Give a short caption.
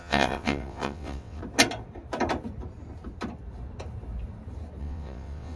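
Socket ratchet wrench clicking as bolts under a pickup truck's hood are loosened.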